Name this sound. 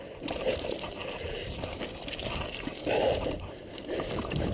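bicycle tyres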